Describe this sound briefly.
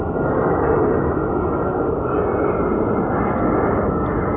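Steady rumbling background noise.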